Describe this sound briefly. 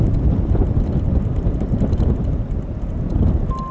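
Wind buffeting the microphone, a gusty low rumble.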